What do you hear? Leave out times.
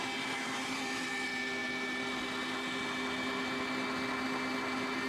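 Electric meat grinder motor running steadily with a constant hum, grinding soaked bread.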